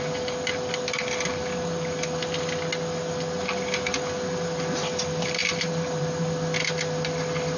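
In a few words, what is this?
metal parts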